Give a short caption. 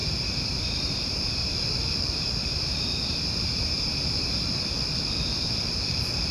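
Steady chorus of insects: a continuous high-pitched trill with a fainter, lower trill and a softly pulsing line between them, unchanging throughout.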